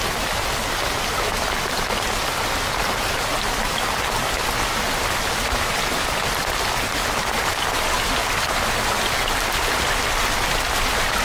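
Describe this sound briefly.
Steady rain: a dense even patter with many small scattered drop ticks.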